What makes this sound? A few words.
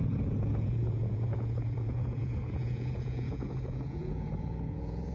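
car engine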